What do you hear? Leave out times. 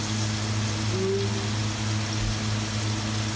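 Sea cucumber and garlic frying in oil in a wok, a steady sizzle over a steady low hum.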